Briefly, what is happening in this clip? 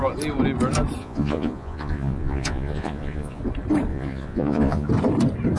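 A fishing reel being wound in against a hooked fish, its mechanism clicking, with scattered knocks and low voices in the boat.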